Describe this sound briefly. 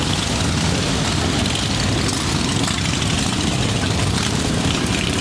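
Many cruiser motorcycles riding slowly past together, their engines running loud and steady in one dense mix, with voices in the crowd.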